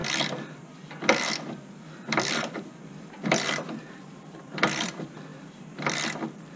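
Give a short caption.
Hand socket ratchet being worked back and forth.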